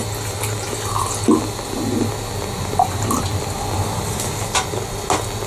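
Rum poured from a bottle into a glass, faintly trickling and dripping, with a few sharp clinks and knocks of glass and bottle; the loudest come about one and a half seconds in and a little after five seconds.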